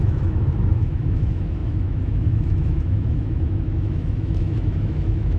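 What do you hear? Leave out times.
Steady low rumble of a car cruising at motorway speed, heard from inside the cabin: tyre, road and engine noise.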